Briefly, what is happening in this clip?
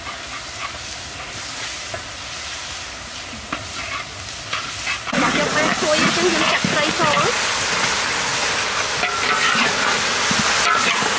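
A wok of hot oil and paste simmering with a low sizzle.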